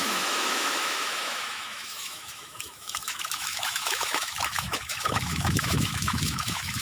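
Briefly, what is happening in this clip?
Shallow seawater trickling and washing over sand.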